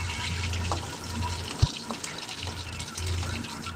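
Hot mustard oil sizzling and crackling softly in a kadai after frying bata fish, as the fried pieces are lifted out. One dull low knock about two seconds in.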